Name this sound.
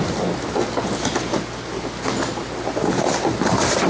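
magazine loading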